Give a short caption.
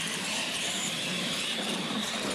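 Electric R/C monster trucks running flat out, a steady high whine of motors and gears, with a few knocks of wheels landing on concrete.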